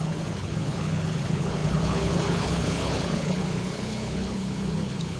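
An engine running steadily in the background, a low rumble that grows a little louder about two seconds in and then eases off.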